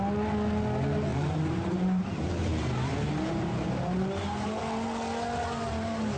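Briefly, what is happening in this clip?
Several demolition derby cars' engines revving hard at once, their pitches repeatedly rising and falling over one another.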